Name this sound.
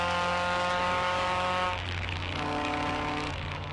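car engine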